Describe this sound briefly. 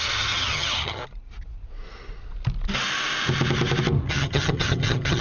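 Cordless drill driving screws into wood to mount door hinges.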